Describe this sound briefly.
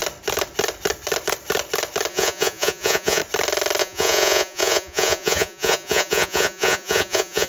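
Airsoft electric gun firing full-auto at close range, a dense continuous rattle of rapid shots.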